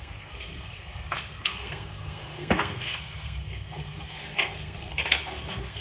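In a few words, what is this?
cooking pot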